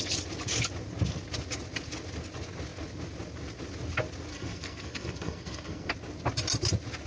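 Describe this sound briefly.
Kitchen cleaning at a gas hob: a cloth wiping the glass top and the metal burner caps and grates clinking and knocking as they are handled, over a steady low hum.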